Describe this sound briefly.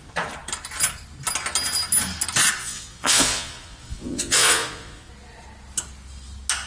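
Hand tools clicking and scraping on the bolts and cast housing of a pillow-block bearing mount as they are fitted and tightened, with scattered small metallic clinks.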